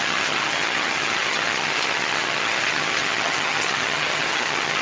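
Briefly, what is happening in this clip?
Heavy rain falling steadily, with a few sharp taps of drops striking close by.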